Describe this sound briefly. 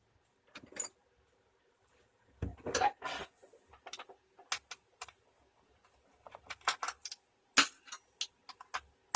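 Irregular small clicks and taps of hand work on a laptop's plastic screen bezel as the small screws either side of it are undone with a screwdriver and the parts are handled.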